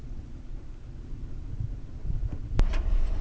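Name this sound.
wind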